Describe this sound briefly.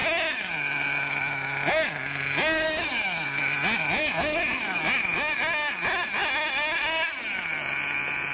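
The small nitro engine of an HPI Savage 25 RC monster truck revving up and down again and again as it is driven, a high-pitched buzzing whine.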